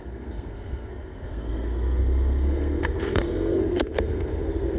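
A car engine running, swelling about one and a half seconds in and then fading, with three sharp knocks close together midway.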